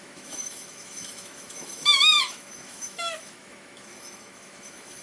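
A young French bulldog–Boston terrier cross puppy gives a loud, high-pitched wavering yelp about one and a half seconds in, then a second, shorter yelp that falls in pitch a second later.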